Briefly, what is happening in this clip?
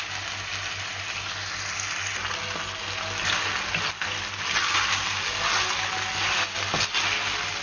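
Chicken and button mushrooms sizzling and simmering in teriyaki sauce in a nonstick frying pan, with a steady hiss. A wooden spatula stirs through them.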